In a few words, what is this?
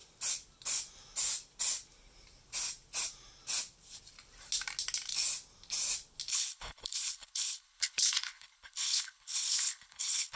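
spray can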